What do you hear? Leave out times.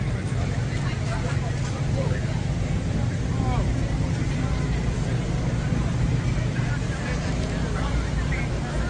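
Food-truck generators running with a steady low hum, under the indistinct chatter of a street crowd.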